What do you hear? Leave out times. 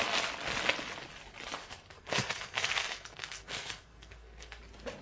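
Clear plastic bag crinkling in bursts as it is handled.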